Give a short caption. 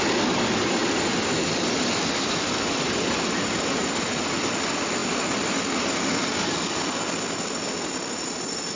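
Intermodal freight train's wagons rolling past at close range.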